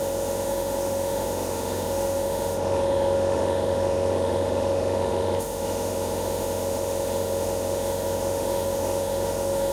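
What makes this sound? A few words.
spray gun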